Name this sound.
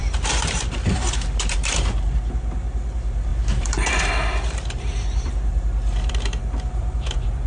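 handling noise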